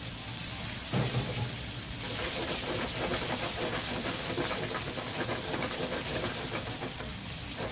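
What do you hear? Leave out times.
Bacon strips sizzling in hot olive oil in a frying pan, the sizzle starting as they go in and swelling a few times. Wooden chopsticks click now and then against the pan as the strips are spread and stirred.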